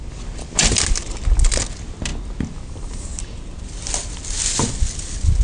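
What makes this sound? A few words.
debris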